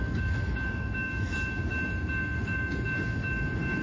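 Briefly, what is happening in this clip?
Double-stack intermodal well cars rolling past: a steady rumble of steel wheels on rail, with a thin steady high whine over it.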